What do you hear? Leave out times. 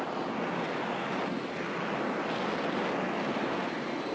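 Steady room noise in a classroom: an even hiss-like wash with no distinct events.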